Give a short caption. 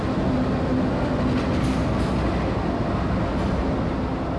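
Passenger train coaches rolling past on the adjacent station track: a steady rumble of wheels on rail, with a few sharp clacks.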